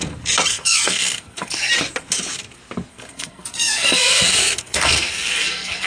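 A door being opened and let shut: creaking about a second in and again from about four to five seconds in, among scattered clicks and knocks.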